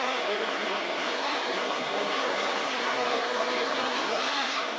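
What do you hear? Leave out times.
Homemade dowel-making machine running under load: two electric motors drive a cutter head that shaves a wooden stick round while a half-horsepower gearbox motor pulls the stick through.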